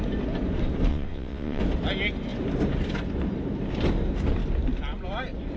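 Inside a rally car's cabin at speed on a dirt stage: engine and drivetrain running under a loud, steady rumble of tyre and road noise, with scattered knocks from the rough surface.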